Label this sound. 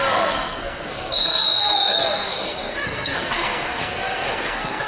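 referee whistle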